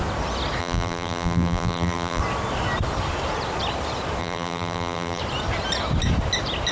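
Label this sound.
goose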